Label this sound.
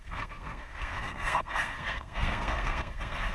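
fishing reel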